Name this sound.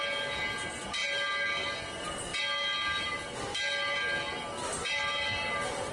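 locomotive bell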